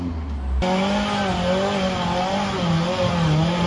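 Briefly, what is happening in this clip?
Off-road pickup's engine running under load on a muddy climb. The revs hold.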